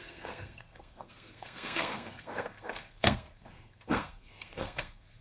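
Plastic parts of a floor fan clicking and knocking as they are handled and fitted onto the metal motor shaft through the wire guard; the sharpest click comes a little past halfway, with two lighter knocks soon after.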